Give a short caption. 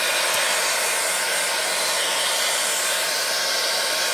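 A few light handling clicks.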